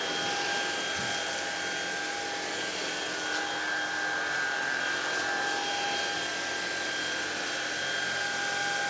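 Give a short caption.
Greenote GSC50 cordless stick vacuum running steadily, a constant motor whine over the rush of air, while its motorised floor head is pushed over a hard floor.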